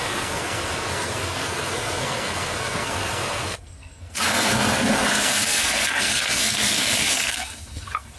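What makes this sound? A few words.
water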